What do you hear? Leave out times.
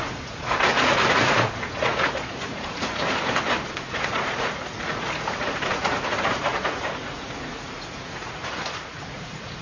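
Compost and potting soil pouring out of plastic bags into coir-lined wire planters, with the bags crinkling.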